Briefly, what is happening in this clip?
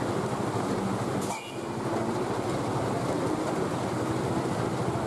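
A car engine running hard under heavy rain: a front-wheel-drive Nissan Grand Livina failing to climb a wet, slippery slope, its front wheels losing grip.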